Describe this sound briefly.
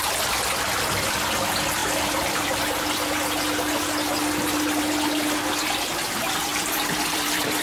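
Recirculating water in an aquaponics system running and splashing into a fish tank, with a steady hum underneath.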